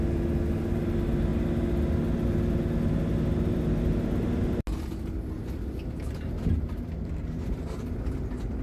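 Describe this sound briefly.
Motorhome engine and tyre noise heard from inside the cab while driving along an asphalt road.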